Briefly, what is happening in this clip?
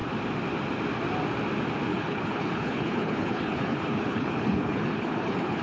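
Steady rushing outdoor noise of wind and running vehicle engines, broken into several stretches by sudden changes.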